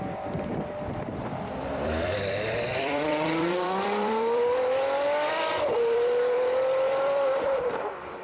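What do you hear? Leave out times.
Ferrari 599 GTO's V12 accelerating hard from low revs.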